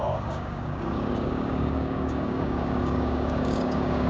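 Go-kart's Predator 212 single-cylinder four-stroke engine running hard at a steady pitch as the kart drives toward the listener, growing gradually louder. It is on a test run after a governor and throttle adjustment meant to give it full power.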